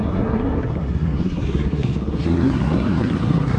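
Honda CRF250R dirt bike's single-cylinder four-stroke engine running steadily at low revs close to the helmet camera, stepping up a little louder about two seconds in.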